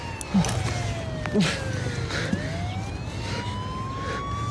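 Police siren wailing slowly, its pitch sliding down for about two seconds and then climbing back up. Two short grunts from a struggle break in during the first two seconds.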